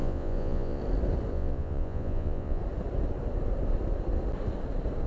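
Steady wind rush on the microphone mixed with the running noise of a Yamaha NMAX scooter riding at speed, with no sudden events.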